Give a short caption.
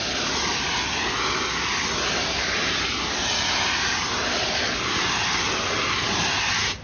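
Water from a garden-hose shower nozzle spraying steadily onto dry peat-based soil-block mix in a plastic tub, wetting it down.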